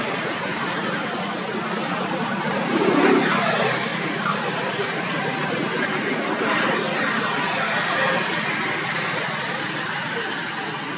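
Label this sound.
traffic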